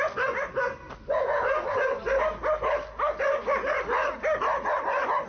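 Small dogs barking aggressively in a rapid, unbroken volley, about four barks a second, confronting a passing dog and looking for a fight.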